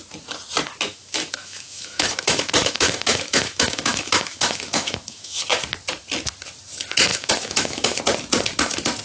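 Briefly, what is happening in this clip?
A deck of tarot cards being shuffled and laid out on a table by hand: bursts of rapid papery flicking and slapping, broken by short pauses.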